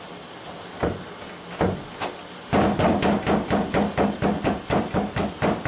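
A hand pounding on a wooden door: a few separate knocks, then from about three seconds in, fast, steady banging, all over a steady hiss.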